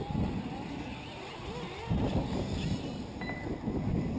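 Radio-controlled off-road race cars running around a dirt track, their motors whining up and down in pitch as they accelerate and slow.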